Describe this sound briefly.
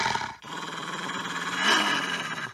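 Wolf growling and snarling: a long run of rough growls broken by many short, sharp snarls.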